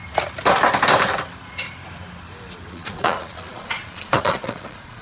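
Metal clattering and knocking: a scraper and a long-handled wire basket striking the tandoor mouth and a steel tray as baked samosas are unloaded. A dense run of clatter comes about half a second in, then two shorter knocks around three and four and a half seconds in.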